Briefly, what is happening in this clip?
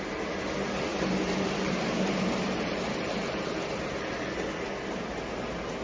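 Dahlih DL-GH950 vertical and horizontal milling machine running with a steady mechanical whir of motor and gears.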